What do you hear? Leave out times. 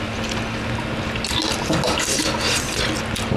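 Close-miked mukbang eating sounds: soft chewing and mouth noises with scattered light clicks of chopsticks on food.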